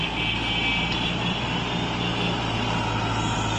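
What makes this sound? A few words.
excavator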